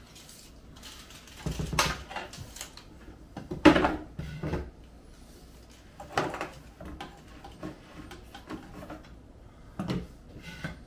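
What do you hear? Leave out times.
Irregular handling noise: clicks, knocks and short rattles of a metal tool and small parts being set down and positioned against a wooden cabinet.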